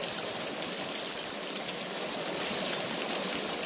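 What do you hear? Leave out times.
Heavy rain falling steadily, a continuous hiss of downpour on wet pavement and vehicles.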